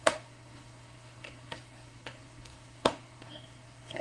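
Magnetic lid of a small gift box snapping shut against its magnet: two sharp clicks about three seconds apart, with lighter clicks and taps on the box between.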